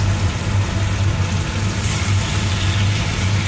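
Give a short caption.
Pork and vegetables sizzling in a wok over a gas flame.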